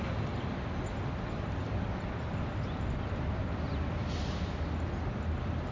Nathan D Perlman Pl, New York, NY, USA - Stuyvesant Square Park
Calm Thursday morning on Stuyvesant Square Park.
United States, 17 February 2022